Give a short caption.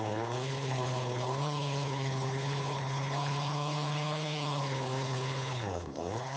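A large Stihl Magnum professional chainsaw running at high revs while cutting up a big felled trunk.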